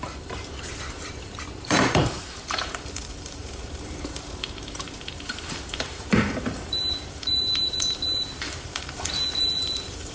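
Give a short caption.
Chicken pieces sizzling in a non-stick frying pan while stirred and scraped with a spatula.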